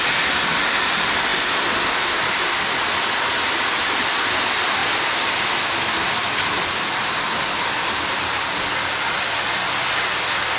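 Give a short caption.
Lionel O-gauge Chicago & North Western FM diesel locomotive running on three-rail track pulling a string of boxcars: a steady whirring rumble of motor and rolling wheels.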